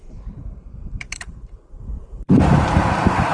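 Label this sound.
revolver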